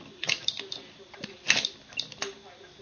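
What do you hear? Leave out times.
Plastic Transformers action figure (G1 Cyclonus) being handled and stood up on a wooden table: a run of irregular sharp clicks and taps from its plastic parts and feet.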